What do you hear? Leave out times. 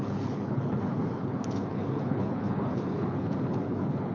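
Steady road and engine noise inside a Fiat car's cabin while it cruises at highway speed, with a few faint clicks.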